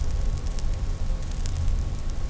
poznan, windy hill district, bathroom - soap bubbles crackle
sound of popping soap bubbles in the bathtub. also creaking of my slippers. and although the recording was made inside, sounds of cars and motorbikes can be heard through the air shafts...